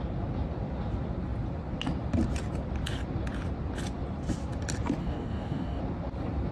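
A scatter of short clicks and scrapes from about one and a half seconds in: a plastic scraper card and other nail-stamping tools knocking and drawing across a metal stamping plate as excess polish is cleared from the etched designs.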